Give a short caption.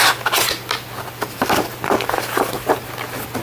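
Paper rustling and scraping as a paperback book and its paper cover are handled and slid about, a string of short, irregular crinkles and scrapes.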